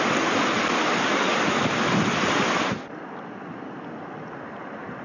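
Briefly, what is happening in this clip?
Strong wind buffeting the microphone, mixed with a rocky mountain stream rushing over stones.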